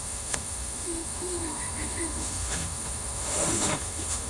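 Steady high-pitched drone of insects, with a couple of faint clicks and one sharper knock near the end.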